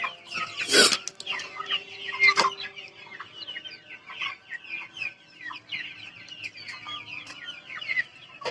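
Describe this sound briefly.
A large flock of Vanaraja chickens clucking and chirping together, with scattered light knocks.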